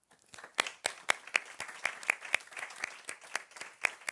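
Audience applause: many people clapping, starting about half a second in and keeping on.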